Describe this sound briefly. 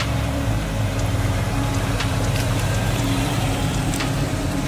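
Off-road vehicle driving along a dirt trail: steady engine and tyre noise, with a few sharp knocks and rattles.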